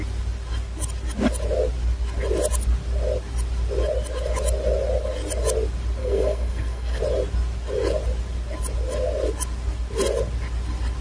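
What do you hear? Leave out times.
Electric fan running very quietly.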